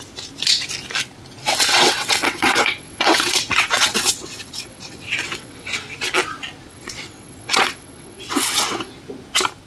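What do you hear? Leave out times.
Folded paper leaflet rustling and crackling as it is unfolded and its pages flipped.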